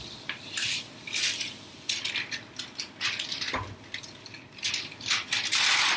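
Crinkling and rustling of a fused plastic-bag sheet and greaseproof paper being handled, with a single knock about three and a half seconds in and the loudest rustle near the end.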